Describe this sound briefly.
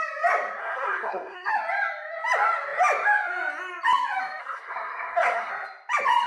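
Weimaraner puppies "arguing" in play, vocalizing almost without pause in long, wavering howl-like calls mixed with barks, broken only by short gaps.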